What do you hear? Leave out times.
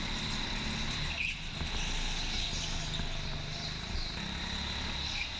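Go-kart engine running at speed in laps of an indoor track, with a steady whine and drone throughout.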